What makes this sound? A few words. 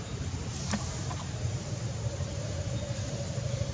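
engine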